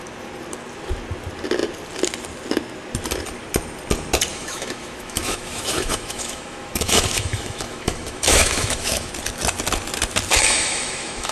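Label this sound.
ice crunching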